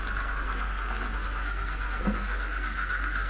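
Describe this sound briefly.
Märklin H0 model trains running on the layout.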